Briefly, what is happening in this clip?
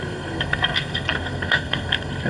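Plastic parts of a vintage Kenner MASK Bulldog toy truck clicking and tapping as they are handled and fitted together by hand. Four sharper clicks stand out among softer taps.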